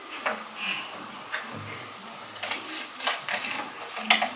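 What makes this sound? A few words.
scissors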